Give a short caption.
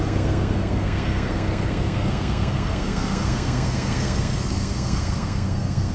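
Jet airliner engines running with a steady low hum.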